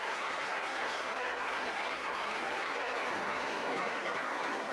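Audience applauding, a dense, even clapping at a steady level.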